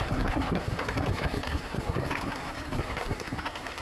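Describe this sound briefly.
Wind buffeting the microphone of a camera on a mountain bike rolling fast down a rough, stony dirt track, with irregular clattering knocks as the bike and camera jolt over the stones.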